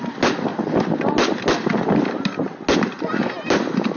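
Fireworks going off in quick, irregular succession: a string of sharp bangs, about two a second, from aerial shells and multi-shot firework launches.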